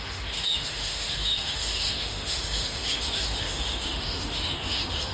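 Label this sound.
budgerigar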